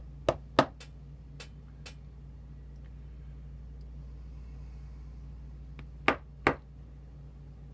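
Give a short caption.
Sharp little clicks and taps of a brass padlock cylinder and its small metal parts being handled and knocked against a pin tray while its pin springs are being taken out.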